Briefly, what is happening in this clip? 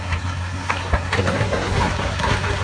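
Heavy diesel earthmoving machine running steadily with a low engine rumble and constant clanking and rattling of metal and rock.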